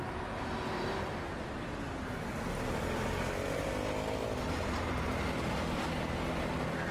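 City street traffic with a motor vehicle's engine running close by, growing louder about two and a half seconds in and staying loud.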